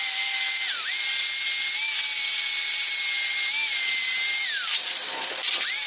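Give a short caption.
Electric angle grinder with a composite grinding disc taking mill scale off steel square tubing: a steady whine over a gritty hiss.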